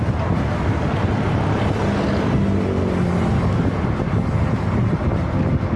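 Steady wind noise buffeting the microphone of a road bike riding downhill, with road rumble beneath. A faint engine hum from traffic comes in about one and a half seconds in and fades a couple of seconds later.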